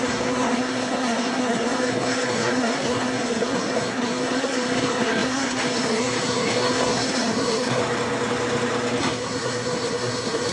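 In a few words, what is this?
lathe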